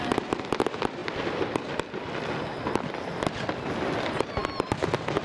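Aerial fireworks display: a rapid, irregular run of sharp bangs and crackles from shells bursting in the sky.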